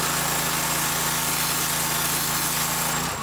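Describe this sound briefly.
Gasoline pressure washer engine running steadily, while the high-pressure jet from the wand hisses against the underside of a mower deck in several bursts as the trigger is squeezed and released.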